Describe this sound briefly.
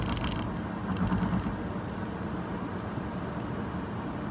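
Steady road and engine noise inside a car cruising on a highway: a low hum with tyre rumble, rising in a few brief louder swells.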